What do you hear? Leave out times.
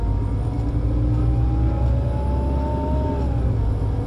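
Solaris Urbino 18 IV articulated bus, DAF diesel engine with Voith Diwa 6 automatic gearbox, accelerating under way.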